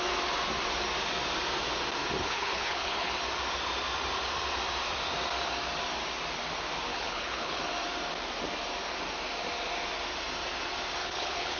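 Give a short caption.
Shark Stratos upright vacuum cleaner running steadily on its hard-floor setting as it is pushed across tile, a constant rush of air with a faint steady tone in it.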